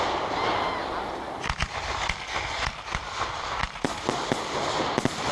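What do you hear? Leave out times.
Aerial firework shells bursting overhead: about a dozen sharp bangs at uneven intervals, some in quick pairs.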